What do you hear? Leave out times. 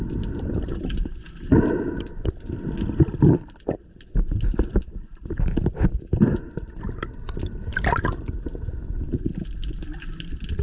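Scuba diver breathing underwater through a regulator.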